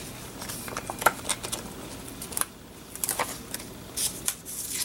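Scissors cutting paper: an irregular series of short snips and paper rustles, with a few sharp clicks.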